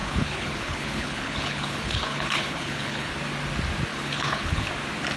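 Hard plastic toy building blocks and a wheel piece clicking and knocking as they are handled and snapped together into a toy car: a handful of short, sharp clicks over a steady low hum.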